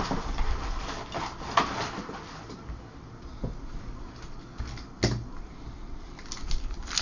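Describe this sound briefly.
Foil trading-card pack wrappers crinkling and tearing open in the hands, in several bursts of rustling, with small clicks and taps as the cards inside are handled.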